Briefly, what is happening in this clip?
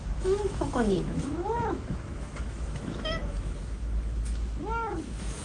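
Domestic cats meowing.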